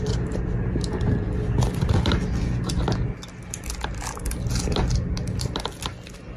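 Plastic shrink-wrap being peeled and torn off a DVD case: scattered crinkling and crackling, with sharper snaps about two seconds in and again about four and a half seconds in.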